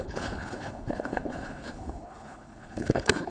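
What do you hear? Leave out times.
Small toy quadcopter's motors humming steadily while a hand grabs the craft, with knocks and scraping of fingers on the strapped-on action camera.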